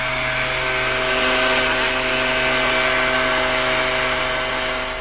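Steady hum of several held tones over a soft hiss, which cuts off near the end.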